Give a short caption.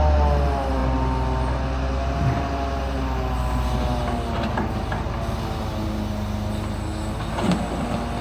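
Grapple truck's engine running its hydraulic knuckle-boom crane, the pitch slowly rising and falling as the boom swings out and lowers the grapple, with a few light clanks.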